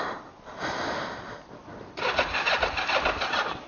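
Kawasaki GPZ 500 S starter struggling on a flat battery: a faint, brief, rapid clatter about two seconds in, without the engine firing.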